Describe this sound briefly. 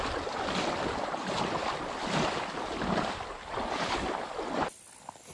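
Strong current rushing and splashing around the legs of a wader in waders on a shallow river riffle.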